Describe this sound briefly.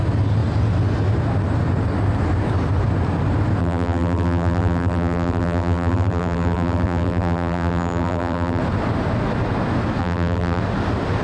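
Steady low rumble of vehicle noise.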